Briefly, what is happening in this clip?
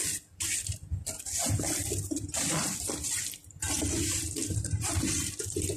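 A spatula stirring chopped fruit and ham in a large nonstick pan.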